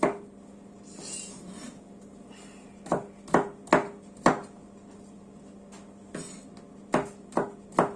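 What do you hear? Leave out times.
Kitchen knife chopping peeled pear into chunks on a cutting board: irregular sharp knocks of the blade hitting the board, with a few short scrapes in between.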